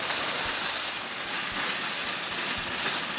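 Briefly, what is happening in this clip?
Empty wire shopping cart pushed quickly over rough, cracked asphalt, its wheels and metal basket rattling continuously.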